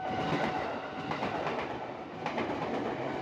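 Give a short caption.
KRL Commuter Line electric multiple units at a level crossing.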